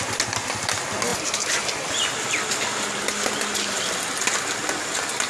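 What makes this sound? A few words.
engine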